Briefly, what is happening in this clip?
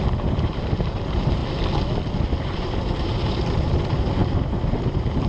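Wind buffeting the microphone of a camera riding on a mountain bike descending fast on a dirt road, over the rumble of the tyres and small knocks and rattles from the bike on the rough surface.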